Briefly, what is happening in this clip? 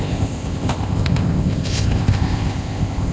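Wind buffeting the microphone during a chairlift ride, a steady low rumble with a few faint clicks.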